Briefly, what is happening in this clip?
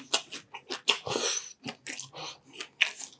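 Close-miked crunching and chewing of crispy deep-fried chicharon bulaklak (pork mesentery), a rapid, irregular run of crunchy bites.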